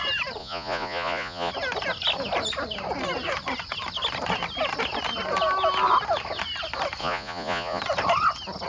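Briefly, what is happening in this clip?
A flock of young chickens clucking and peeping while pecking feed out of a plastic pipe trough, with a steady run of quick pecking taps.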